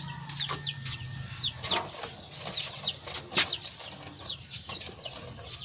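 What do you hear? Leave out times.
Birds chirping, many short falling chirps one after another, with a few sharp clicks among them.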